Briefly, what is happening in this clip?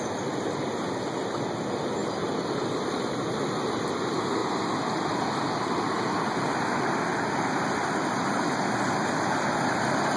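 Floodwater rushing down a swollen river and pouring over a low dam: a steady rush of water that grows gradually louder as the falls over the dam come nearer.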